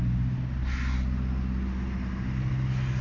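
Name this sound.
motor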